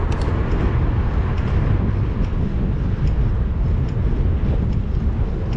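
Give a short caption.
City street traffic and road rumble heard from a moving bicycle: a steady low rumble with a few faint ticks scattered through it.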